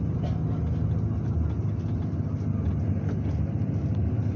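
Steady low rumble of a shuttle bus's engine and running gear, heard from inside the bus cabin.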